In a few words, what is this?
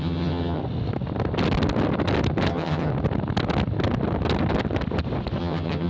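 wind noise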